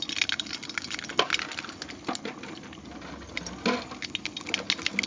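Mustard seeds crackling and popping in hot oil in an iron kadhai: a dense, irregular crackle of tiny pops. A few louder knocks come from the metal spatula against the pan.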